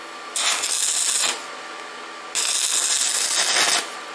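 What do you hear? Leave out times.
Stick (arc) welding.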